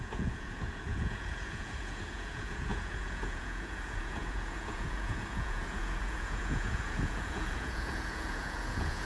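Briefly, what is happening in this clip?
Double-headed steam locomotives, Royal Scot 46100 and Britannia 70000, running slowly in toward the platform.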